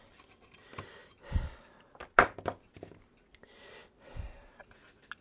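Small metal clicks and knocks of pliers working a nut and star lockwasher off a screw on a thin aluminium plate. The knocks are scattered, the loudest about two and a half seconds in, with a quick run of small clicks near the end.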